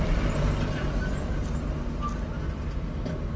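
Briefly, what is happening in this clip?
Steady low rumble of a car's engine and road noise heard inside the cabin.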